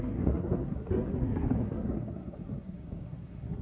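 Wind buffeting the microphone outdoors: a low rumbling noise that swells and eases unevenly.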